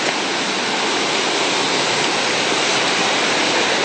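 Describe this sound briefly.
Stream rapids rushing steadily over rocks, a loud, even wash of water.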